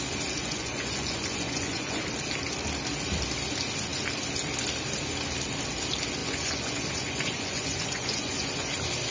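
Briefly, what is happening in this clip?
Water pouring steadily from the inlet into the drum of a Consul 13 kg top-load washing machine loaded with jeans, splashing onto the wet clothes.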